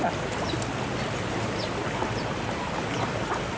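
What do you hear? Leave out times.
Steady rush of a stream, with a few short, faint bird chirps scattered over it.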